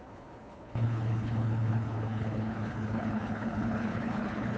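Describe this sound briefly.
A road vehicle passing.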